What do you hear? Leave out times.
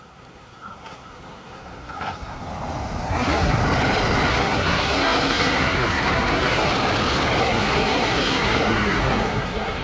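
A JR West limited express electric train passing at speed.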